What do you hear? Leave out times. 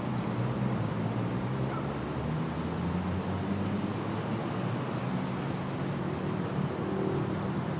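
Outdoor ambience.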